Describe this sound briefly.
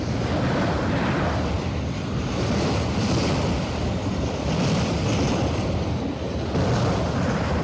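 Autorack freight cars rolling past at close range.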